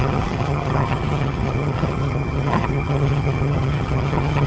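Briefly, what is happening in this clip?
Steady drone of a car driving at motorway speed in rain, heard from inside the cabin.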